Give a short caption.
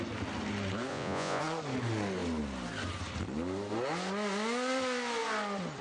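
Ferrari F355 race car's V8 engine at high revs through a hairpin.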